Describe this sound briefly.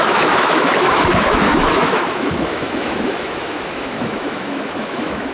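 Fast river current rushing around half-submerged logs.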